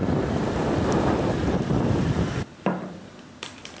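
Wind buffeting the microphone in the open air: a loud rumbling rush for about two and a half seconds that cuts off suddenly. After it comes a much quieter room with a light knock and a couple of faint clicks.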